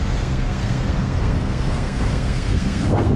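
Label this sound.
gull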